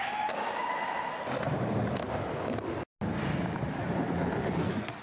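Skateboard trucks grinding along a ledge edge, with a rising screech lasting about a second and a half, then wheels rolling on a smooth concrete floor with a few sharp board clacks. The sound cuts out abruptly for a moment about three seconds in, then the rolling resumes.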